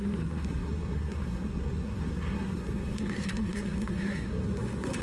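The fuel-injected Shelby 351 V8 of a 1969 Ford Mustang idling steadily, with a few light clicks and knocks in the second half.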